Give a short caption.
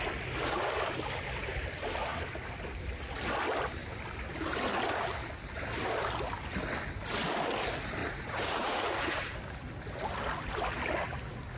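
Small waves lapping on a gravelly lake shore.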